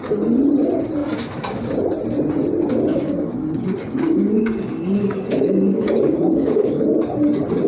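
Many domestic pigeons cooing at once, their low coos overlapping continuously, with scattered light clicks.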